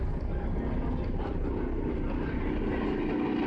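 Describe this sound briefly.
Star Ferry under way: a loud, steady engine drone and water rushing past the hull, with wind buffeting the microphone.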